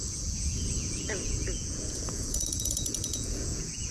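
Spinning reel's drag clicking as line is pulled off to check the drag setting: a rapid run of about ten clicks lasting just under a second, starting about two and a half seconds in.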